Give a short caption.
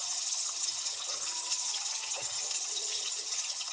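Sliced onions sizzling in hot oil in a non-stick wok, with a wooden spatula scraping and knocking against the pan as they are stirred.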